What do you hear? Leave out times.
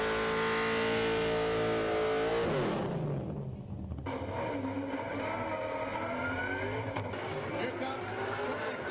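Nissan Silvia S13 drift car engine running with a loud, low rumble.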